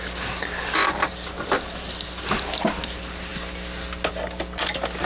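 Scattered light clicks and knocks of hands handling a mains cord and plug as it is plugged in, over a steady low electrical hum.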